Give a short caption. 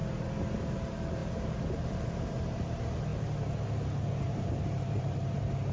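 Engine of an open side-by-side off-road buggy running steadily at cruising speed, a constant low drone mixed with road and wind noise.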